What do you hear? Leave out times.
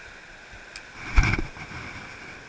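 Steady rush of fast river water with wind on the microphone.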